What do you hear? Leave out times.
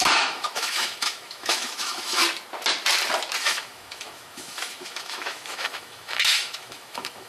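Hands handling a plastic LED tube camping lamp: a series of sharp plastic clicks and knocks, several loud ones.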